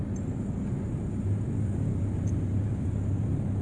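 Steady low mechanical rumble, like an engine running, with two faint light ticks.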